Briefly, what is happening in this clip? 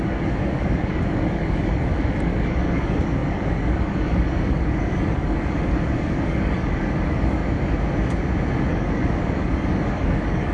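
Jet airliner cabin noise during the descent: a steady roar of the turbofan engines and the airflow past the fuselage, with a faint steady whine above it.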